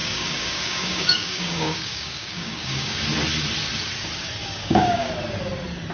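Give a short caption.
Handheld electric power tool working on a metal screen-window frame.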